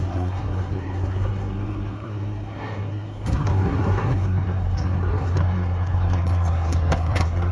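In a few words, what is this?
model construction vehicle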